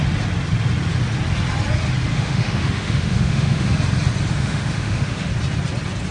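Steady street traffic noise: a continuous low rumble of passing vehicles and engines.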